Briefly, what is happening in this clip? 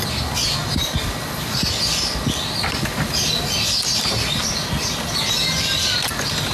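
Scattered sharp plastic clicks and knocks from hands refitting the mass airflow sensor connector and air intake parts in a car engine bay.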